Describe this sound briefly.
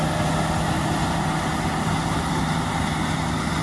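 John Deere S790 combine harvesters running while cutting and threshing wheat: a loud, steady machine drone.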